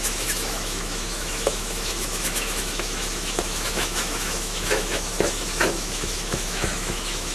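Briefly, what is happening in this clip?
Hands rolling and patting soft bread dough on a floured countertop.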